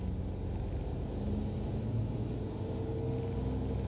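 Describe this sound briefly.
City bus heard from inside the cabin while driving: a steady low engine and road rumble.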